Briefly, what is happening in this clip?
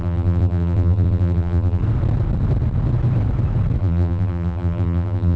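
Steady, loud low rumbling noise with a fainter hiss above it, unbroken throughout, with no distinct calls.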